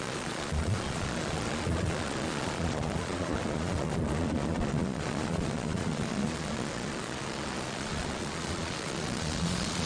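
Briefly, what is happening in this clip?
Heavy rain falling steadily, with thunder rolling over it.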